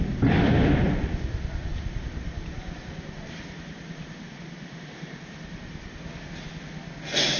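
Two loud bangs, one about half a second in and a sharper, higher one near the end, each ringing out for about a second in a large echoing boatbuilding shed.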